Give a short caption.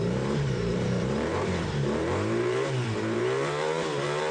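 Honda VF1000 V4 motorcycle engine in a buggy frame, running and being revved over and over.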